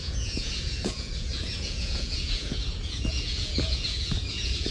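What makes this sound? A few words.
birds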